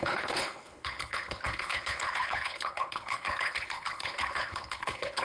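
A fork beating two raw eggs in a small plastic bowl: fast, even clicking of the fork against the bowl, several strokes a second, starting about half a second in after a brief scrape.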